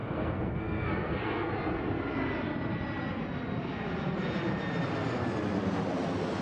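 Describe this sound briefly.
Airbus A320-200 jet airliner on final approach passing low overhead.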